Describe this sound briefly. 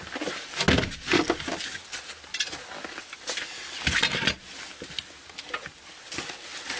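Bags being loaded into a car's boot.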